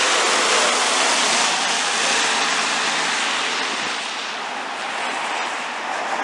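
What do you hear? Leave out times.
A vehicle passing close by on a wet road.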